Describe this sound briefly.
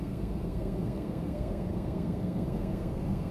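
Airbus A319 cabin noise while taxiing: a steady low rumble of the jet engines and airframe, heard from inside the cabin.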